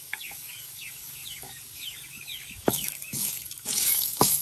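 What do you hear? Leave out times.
Tadka of cumin seeds, whole dried red chillies and red chilli powder sizzling in hot oil in a steel pan, the cumin crackling.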